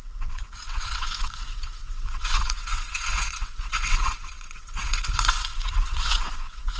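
Footsteps crunching through dry leaf litter at a slow walk, about one step a second, over a low rumble from the handheld camera.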